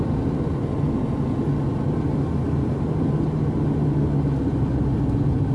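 Car cabin noise while driving at steady highway speed: engine and tyre-on-road noise with a steady low hum.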